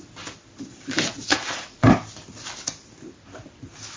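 Soft rustles and taps of a deck of divination cards being gathered and shuffled on a cloth-covered table, with one sharper knock about two seconds in.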